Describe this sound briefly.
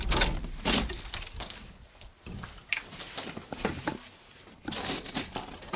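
Polycarbonate greenhouse door being opened: the plastic panels and frame clatter.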